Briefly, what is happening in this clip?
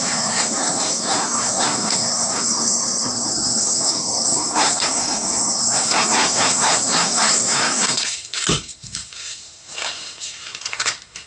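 Handheld butane torch lit with a sharp click.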